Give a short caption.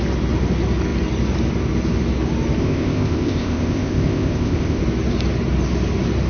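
Steady low outdoor rumble.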